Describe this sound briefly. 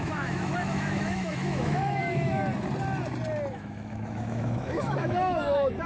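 Car engine held at high revs while drifting with the rear tyres spinning and smoking, the pitch rising a little and falling back.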